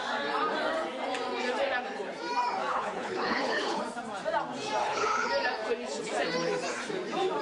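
Crowd chatter: many people talking at once in a large hall, with their voices overlapping steadily.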